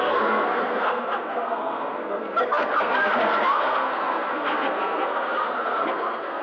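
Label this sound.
laughter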